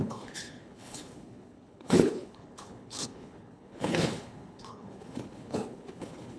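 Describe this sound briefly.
Packing tape being cut and pulled off a cardboard shipping box, in about four short scratchy tearing sounds.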